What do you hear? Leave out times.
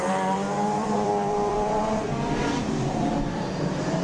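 Several small hatchback oval race cars running together, engines revving, with pitches rising and falling as the cars accelerate and lift.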